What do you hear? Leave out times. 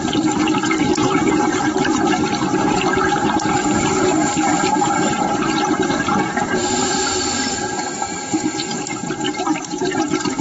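Underwater sound of a scuba diver breathing through a regulator.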